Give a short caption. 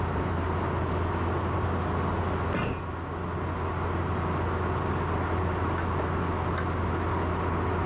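A large vehicle's engine idling steadily.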